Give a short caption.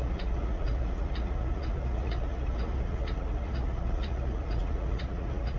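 Kenworth T680's diesel engine idling steadily, heard from inside the cab.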